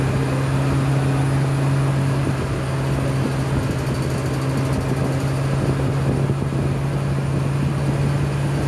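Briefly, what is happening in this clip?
Monster truck's engine running with a steady low drone as it drives along, heard from the open passenger bed amid road and wind noise.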